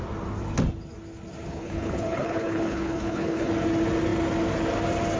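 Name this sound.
car engine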